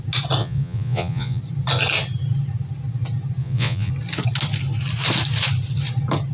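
Several brief knocks and scuffs as a glass jar and a cake on its board are handled, over a steady low hum.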